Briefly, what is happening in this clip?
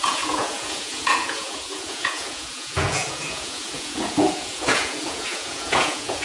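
Metal spoon stirring a mayonnaise sauce in a bowl, scraping and clinking against the bowl in quick irregular clicks.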